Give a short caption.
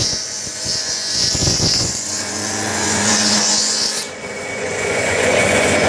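Wood moulding machine running, its cutter heads shaping a thin wooden strip fed through it into a grooved moulding profile.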